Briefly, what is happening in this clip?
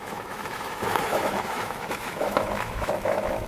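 Small homemade skid-steer loader driving and turning on gravel: a motor whine over the crunch and patter of its knobbly tyres on the stones.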